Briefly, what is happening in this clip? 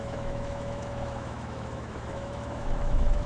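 Electric recovery winch, a Warn Zeon 10-S, whining steadily under load as it drags a mired pickup forward through wet quicksand.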